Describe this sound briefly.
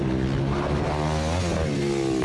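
Several motorcycle engines running and revving, their pitch rising and falling repeatedly, with the voices of a crowd.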